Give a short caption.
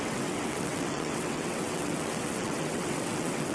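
Whitewater rapid rushing steadily: a continuous loud wash of falling, churning water.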